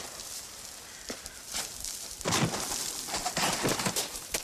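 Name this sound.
gunfire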